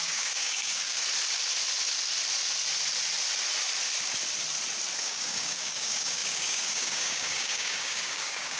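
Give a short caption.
Lego trains running on plastic track.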